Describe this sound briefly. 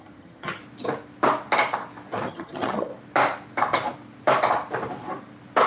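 Small plastic jars and lids clattering: about a dozen sharp, irregular clicks and knocks as containers are picked up, opened and set down on a table.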